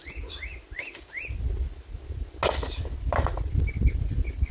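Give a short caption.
Birds chirping: a few short rising chirps.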